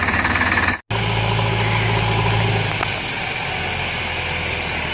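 Sonalika DI-42 RX tractor's diesel engine running steadily, cut off abruptly about a second in; then a backhoe loader's diesel engine running steadily, with one sharp click about three seconds in.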